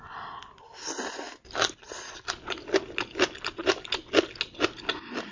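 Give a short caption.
Close-miked eating of spicy stir-fried octopus wrapped in bean sprouts: a bite.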